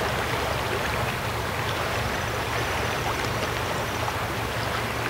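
A wide river flowing fast, a steady, even rush of water.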